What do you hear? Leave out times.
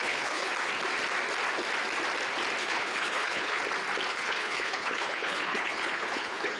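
Audience in a lecture hall applauding steadily, many hands clapping at once.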